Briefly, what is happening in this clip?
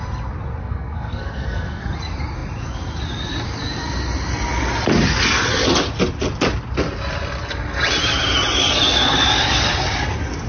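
ARRMA Mojave 4S radio-controlled short course truck driving and jumping: the whine of its brushless motor and drivetrain rises and falls in pitch as it speeds up and slows.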